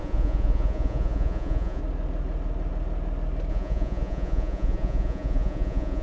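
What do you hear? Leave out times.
John Deere tractor's diesel engine running steadily at low revs while its front loader inches a band saw forward on pallet forks.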